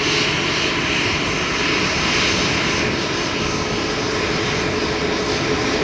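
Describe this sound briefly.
Airbus A320neo's CFM LEAP-1A turbofan engines running at taxi power: a steady hiss with a constant low hum underneath.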